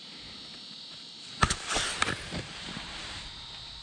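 A sharp knock about one and a half seconds in, then a few smaller clicks and knocks: the handling of the rod and the freshly caught fish. A faint, steady high whine runs underneath.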